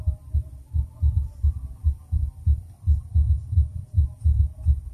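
Wind buffeting the phone's microphone outdoors: irregular low rumbling thumps, several a second.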